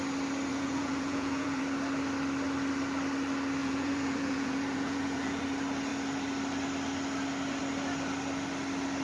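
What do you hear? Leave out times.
Recovery crane truck's engine running at a steady, unchanging drone, with the rushing of floodwater beneath it.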